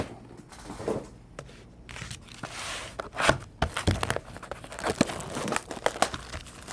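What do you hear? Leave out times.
Plastic shrink-wrap being torn and crumpled off a trading-card hobby box: an irregular run of crinkling and tearing with sharp crackles.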